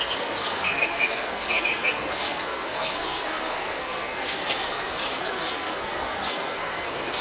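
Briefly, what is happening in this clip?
Mountain stream rushing steadily over rocks in small rapids.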